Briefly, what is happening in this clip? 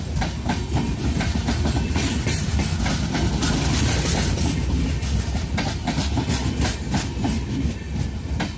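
Passenger express train coaches running past at speed, the wheels clattering over rail joints in quick, irregular clicks over a steady rumble.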